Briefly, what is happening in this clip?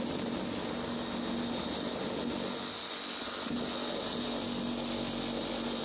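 Electric jigsaw cutting a wooden board, its motor running loud and steady with the pitch wavering as the blade works through the wood.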